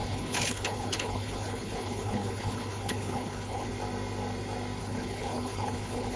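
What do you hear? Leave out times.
Cotton candy machine's motor running with a steady hum as the spinner head throws out floss.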